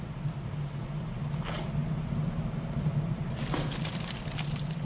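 Fire burning in a stove: a steady low rumble, broken by a few sharp crackles, the loudest just before four seconds in.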